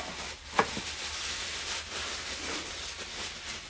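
Paper wrapping rustling and crinkling as it is pulled open around a candle, with one sharp click a little under a second in.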